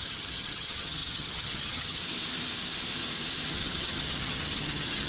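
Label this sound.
firework fountain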